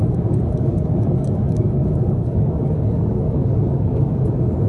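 Airbus A330-300 cabin noise in cruise flight: a steady low rumble of engines and airflow, unchanging.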